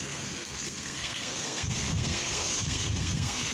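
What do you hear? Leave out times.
Heavy rain pouring onto a waterlogged paved courtyard, a steady hiss.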